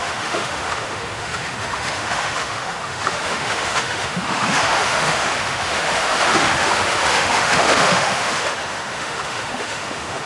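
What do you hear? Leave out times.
Sea surf breaking on a beach.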